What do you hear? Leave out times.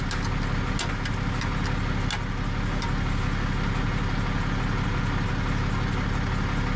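A tow truck's engine idling steadily close by.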